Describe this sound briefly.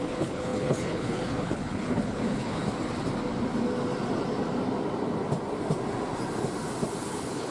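Polregio passenger train hauled by an EP07P electric locomotive rolling past along the platform: steady rumble of wheels on rail with a thin squealing tone from the wheels and scattered clicks over the rail joints as the coaches go by.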